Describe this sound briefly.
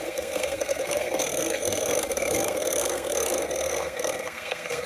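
Electric mixer running at a steady pitch, beating eggs and vanilla extract into the batter, with a rattling, churning noise over its motor hum.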